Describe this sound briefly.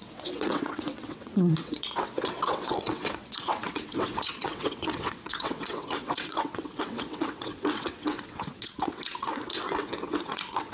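A person chewing and biting into raw chili-coated prawns: wet, irregular mouth clicks and crunches, thick and steady throughout.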